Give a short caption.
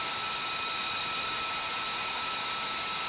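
F-35A's Pratt & Whitney F135 jet engine running on the ground during a hot-pit refuel: a steady rushing noise with a high whine of several steady tones.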